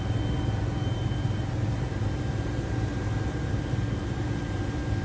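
Helicopter in flight heard from inside the cabin: a loud, steady low drone of rotor and turbine, with a thin high whine that stops about one and a half seconds in.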